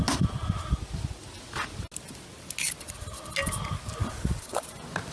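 Scattered light taps and clicks from hands and a metal spoon working in a plastic bowl of minced meat with a raw egg, as salt is spooned in from a glass jar.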